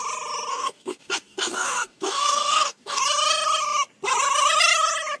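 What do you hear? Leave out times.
Red fox making a string of about a dozen high-pitched whining, squealing calls while its belly is rubbed, each call rising and falling in pitch, some long and some very short.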